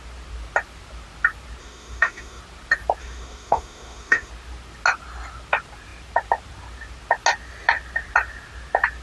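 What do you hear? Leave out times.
A spatula clicking and scraping against a glass teapot as wet spent black tea leaves are scooped out onto a metal tray.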